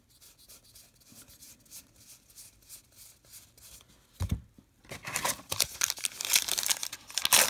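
Foil wrapper of a baseball card pack being torn open and crinkled in the hands, loud and crackly from about five seconds in. Before that come faint ticks of cards being handled and a soft bump.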